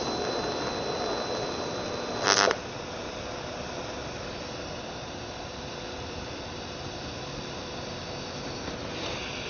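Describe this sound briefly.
TIG welding torch on thin sheet steel.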